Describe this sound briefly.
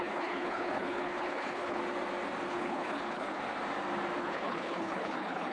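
Diesel engine of an articulated low-loader lorry running steadily as it moves slowly along with a railcar body on its trailer.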